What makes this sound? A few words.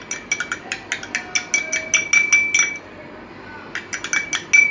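spoon and bowl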